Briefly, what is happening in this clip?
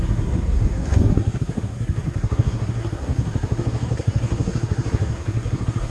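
Quad (ATV) engine running steadily while riding over ice, with scattered clicks and clatter from ice chips under the tyres.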